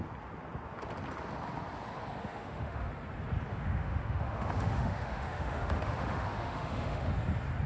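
Road traffic: cars driving over a level crossing, their tyre and engine noise swelling and fading as each passes, the loudest about halfway through. Wind buffets the microphone with a gusty low rumble.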